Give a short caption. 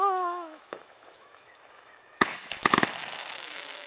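A 30-shot consumer firework cake firing.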